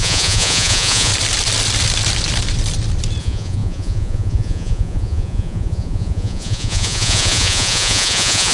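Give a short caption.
Wind gusting through trees, the leaves rustling in two slow swells that rise and fall, with a few faint short bird chirps in the quieter stretch between them.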